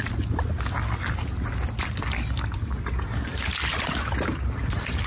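Irregular sloshing, squelching and rustling of someone walking through wet marsh mud and vegetation, over a steady low rumble.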